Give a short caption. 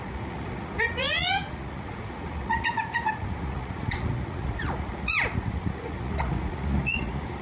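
Alexandrine parakeet calling in short, scattered chirps and whistles.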